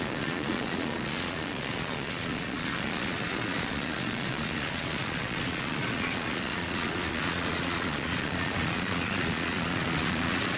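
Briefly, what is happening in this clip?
Freight train of boxcars and tank cars rolling past, its steel wheels clattering steadily over the rail joints with a continuous rumble.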